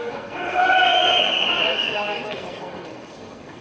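A loud, drawn-out shout in a large hall, starting about a second in and fading away over the next two seconds.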